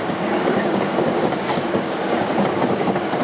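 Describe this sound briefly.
A JR East E231 series electric multiple unit rolling past at low speed over rail joints and points, a steady rumble with a low hum underneath. Wheel clicks and short high squeals come now and then.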